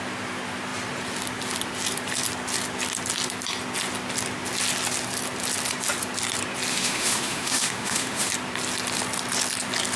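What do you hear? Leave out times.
Silicone spatula stirring mayonnaise into mashed potato in a glass bowl.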